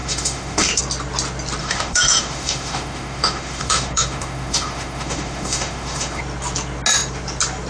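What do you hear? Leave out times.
Chopsticks clicking and clinking against bowls and plastic side-dish containers as food is picked up, a scatter of short irregular knocks.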